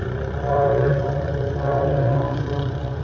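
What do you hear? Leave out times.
Extra 300S aerobatic monoplane's six-cylinder piston engine and propeller heard from the ground.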